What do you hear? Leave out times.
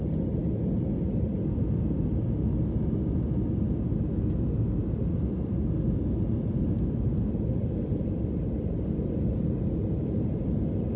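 Steady low roar of an Airbus A320-family airliner's jet engines and rushing air, heard inside the cabin during the climb after takeoff.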